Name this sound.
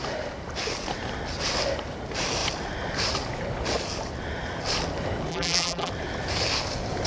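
footsteps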